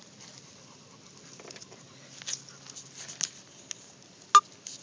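Light rustling and scattered small clicks from a pitbull puppy in a plastic cone collar moving on grass and being handled, with one short, sharp click about four and a half seconds in, the loudest sound.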